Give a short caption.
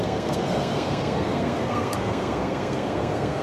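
Steady, loud din of a busy exhibition hall: a dense wash of room noise and distant voices, with a few faint clicks.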